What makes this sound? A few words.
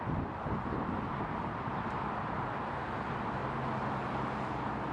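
jet engine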